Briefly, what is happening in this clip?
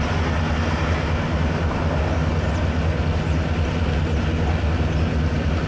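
Two Norfolk Southern diesel-electric freight locomotives running steadily as they roll slowly forward with a loaded freight train, their engines droning low.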